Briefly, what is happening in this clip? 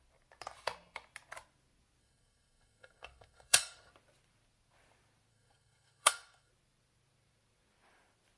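Fire alarm manual pull stations being pulled one after another: each handle snaps down with a sharp click.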